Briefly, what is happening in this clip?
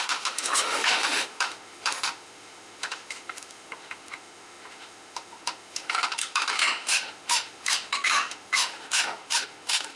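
Screwdriver working a screw out of the receiver's sheet-metal chassis.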